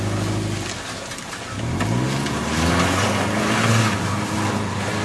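A car engine revving up and down under load on a rough trail, with a noisy rush of tyres and brush that swells midway.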